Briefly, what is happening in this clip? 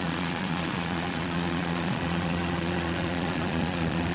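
Kubota DC105X rice combine harvester running at work while cutting rice, a steady loud mix of diesel engine hum and the rush of the header and threshing drum. It grows slightly louder as the machine draws closer.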